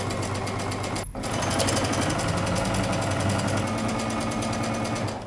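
Domestic sewing machine stitching steadily, running a basting stitch through layers of knit fabric, with a rapid even rhythm of needle strokes. It breaks off briefly about a second in, then runs on and stops shortly before the end.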